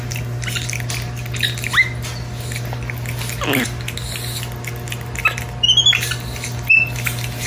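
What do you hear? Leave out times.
Capuchin monkeys giving short, high chirps and squeaks scattered throughout, some in quick runs, with a few longer whistles falling sharply in pitch. A steady low hum runs underneath.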